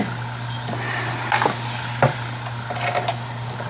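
Small sharp clicks, two clear ones about three-quarters of a second apart near the middle, from fingers working the needle clamp screw and needle of a Baby Lock Aspire sewing machine. A low steady hum runs underneath.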